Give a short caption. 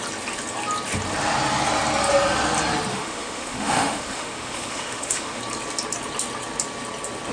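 Steady hiss of a mist coolant sprayer at a CNC mill, with a faint steady whine, scattered sharp ticks and a few brief louder bursts.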